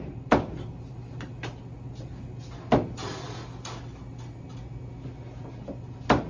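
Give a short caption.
A butcher's heavy knife chopping through bone-in chicken leg quarters on a cutting board, about a dozen sharp, irregular chops, over a steady low hum.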